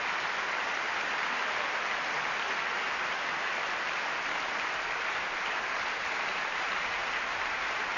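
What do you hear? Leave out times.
Audience applauding after an orchestral performance, a dense, steady clapping that keeps up at an even level.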